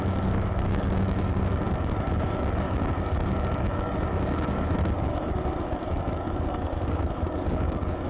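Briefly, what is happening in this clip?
Inverted Rotax 582 two-stroke engine turning a wooden three-blade propeller, heard from inside the Avid Flyer's cockpit in flight. The engine runs loud and steady, its note shifting several times as the rpm is brought down.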